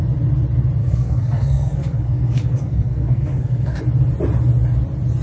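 Steady low background hum of room tone, with a few faint light taps.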